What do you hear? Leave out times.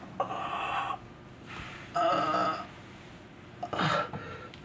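A man gasping and breathing hard, about six ragged breaths in a row.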